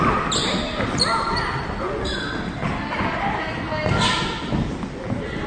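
Children running and calling out in a gym, with footsteps on the wooden floor and their voices echoing around the hall.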